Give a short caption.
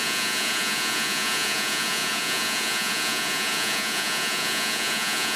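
Pink noise played through an Oris GR-658 car audio speaker.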